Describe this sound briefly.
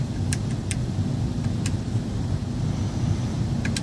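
Buttons of a 12-key plastic matrix keypad clicking as a finger enters a code, with irregular single presses and quick runs of presses. A steady low hum runs underneath.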